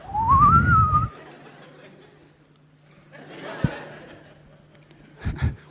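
A person whistles one rising note lasting about a second, over a short burst of audience laughter. Then it goes quiet apart from a faint low hum and a little crowd noise, with two quick knocks near the end.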